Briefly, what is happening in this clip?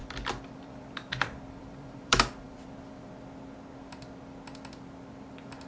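Computer keyboard keystrokes in short irregular runs while a spreadsheet formula is typed.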